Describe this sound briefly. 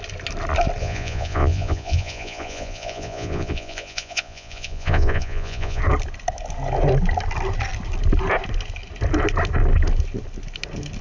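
Water sloshing and gurgling around an underwater camera as a free diver moves.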